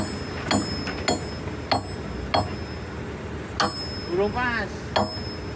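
Repeated hammer-like blows of steel on steel, each with a short metallic ring: eight strikes, roughly one every half second to second, with a longer pause midway.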